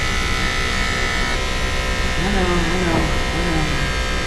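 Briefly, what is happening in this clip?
Electric dog-grooming clipper running steadily at a constant pitch as it trims the fur on a Shih Tzu's leg.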